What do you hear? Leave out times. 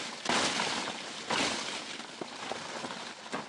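Dry leaves and twigs rustling and snapping as someone moves through dense forest undergrowth.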